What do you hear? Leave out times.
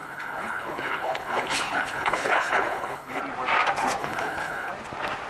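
Half-inch torque wrench ratcheting onto a suspension bolt.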